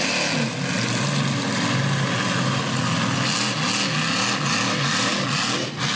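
Monster truck engine revving hard and repeatedly, its pitch swinging up and down, with rough noisy surges over it in the second half.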